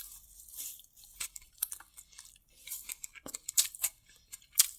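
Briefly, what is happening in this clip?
Close-miked eating sounds: fingers picking through and mixing boneless chicken biryani in a paper takeaway box, with chewing, heard as irregular sharp crackles and clicks.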